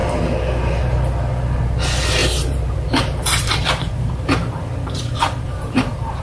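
Close mouth sounds of eating by hand: a soft slurp of rice noodles about two seconds in, then chewing with wet lip-smacks and clicks every half second or so.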